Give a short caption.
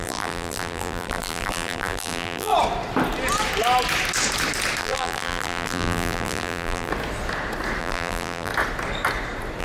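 Celluloid table tennis ball clicking off rackets and the table in quick rallies, with sharp ticks scattered all through.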